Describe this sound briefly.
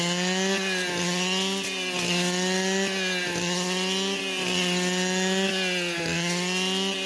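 Two-stroke brush cutter running at high revs.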